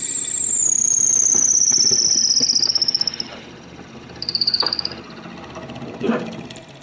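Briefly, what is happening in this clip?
A 17/64-inch drill bit in the lathe's tailstock boring into a spinning wooden blank.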